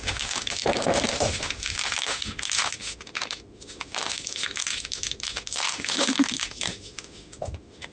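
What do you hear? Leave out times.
Cardboard advent-calendar door being torn open and the plastic treat tray behind it crinkling as small treats are worked out by hand.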